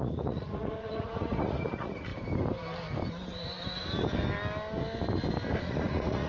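Rally car engine at full throttle, approaching and growing louder; its pitch climbs and drops back several times as it shifts up through the gears, with several sharp cracks along the way.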